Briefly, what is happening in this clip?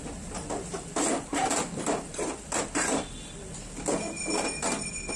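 A slotted steel spoon scraping and clinking against a metal pot in irregular strokes while noodles are stirred through thick, sticky sugar syrup.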